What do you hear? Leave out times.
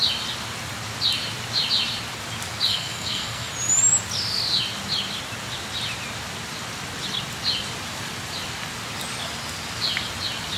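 Steady rain falling.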